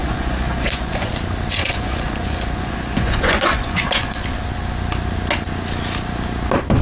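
Trading cards being handled by hand, with scattered short clicks and scrapes as they are slid and tapped. A quick run of sharper clicks comes about six and a half seconds in.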